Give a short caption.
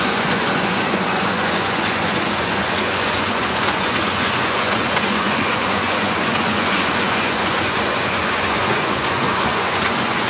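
Model trains running on a layout.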